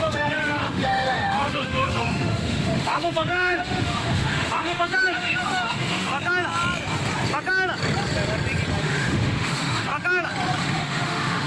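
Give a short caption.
Several motorcycle engines running at riding speed, with people shouting over them.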